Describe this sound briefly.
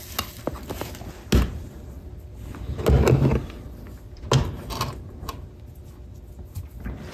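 Handling noises at a workbench while a 45-grain charge of black powder is measured: soft rustles of powder poured from a plastic can into a brass powder measure, and scattered clicks and knocks as the can, the measure and the revolver are handled and set down.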